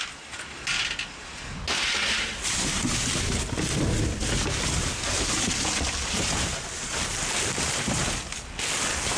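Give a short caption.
Rummaging through a metal dumpster: cardboard boxes, plastic bags and vent grilles being shifted and handled, with irregular crinkling, scraping and thumps.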